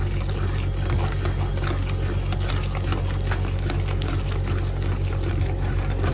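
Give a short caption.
A hand beating a thick wheat-flour and milk batter in a glass bowl: a steady wet patter of small squelches over a low steady hum.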